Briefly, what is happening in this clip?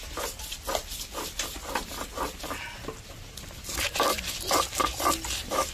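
Round hand-held stone grinding and crushing garlic, dried red chillies, turmeric and mustard seeds on a wet flat stone slab (sil-batta), stone knocking and scraping on stone in short quick strokes.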